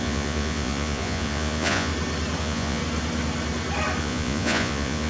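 Engine idling steadily with a low hum, with two sharp knocks about three seconds apart.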